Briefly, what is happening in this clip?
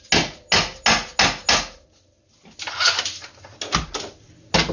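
Hammer blows and knocks on the parts of an electric motor being reassembled, its bearings newly changed.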